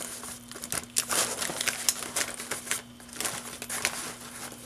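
Pens and markers being pushed into a nylon mesh pocket of a fabric toiletry bag: irregular rustling and scraping of fabric, with light clicks of the plastic pen barrels knocking together.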